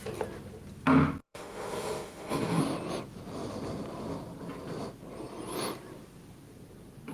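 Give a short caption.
Handling of a plastic handheld cable tester.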